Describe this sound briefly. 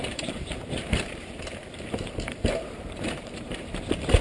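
Mountain bike descending a dirt and root trail: tyres rolling and skidding over the ground.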